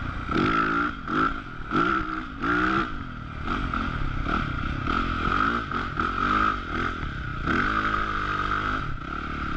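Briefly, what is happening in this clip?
Yamaha YZ450F dirt bike's four-stroke single-cylinder engine, heard from the handlebars.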